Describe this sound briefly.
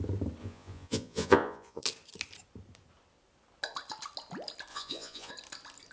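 A chef's knife chops through a raw sweet potato onto a wooden cutting board.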